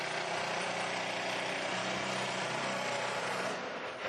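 Electric drill running steadily under load into the insulated roof panel, stopping about four seconds in.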